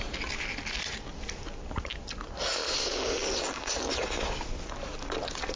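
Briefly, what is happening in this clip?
Shells of cooked red shrimp cracking and crackling as they are peeled by hand, with biting and chewing of the meat close to the microphone. The result is an irregular run of crunches and small crackles.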